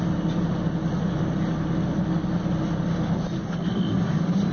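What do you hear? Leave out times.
Inside a MAN Lion's City Hybrid series-hybrid bus.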